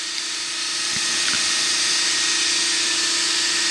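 Steady hiss with a faint low steady hum, slowly getting a little louder; one or two very faint ticks.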